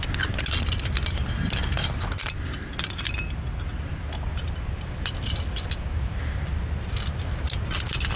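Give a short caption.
Metal climbing gear on a trad rack, carabiners and cams, jangling and clinking in irregular sharp clicks as the climber moves, over a low steady rumble.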